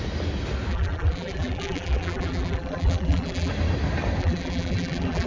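CSX freight train's covered hopper cars rolling past close by: a steady low rumble of steel wheels on the rails, with occasional faint clicks.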